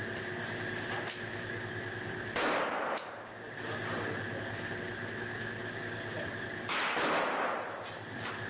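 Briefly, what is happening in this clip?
Thureon Defense 9mm carbine fired on an indoor range.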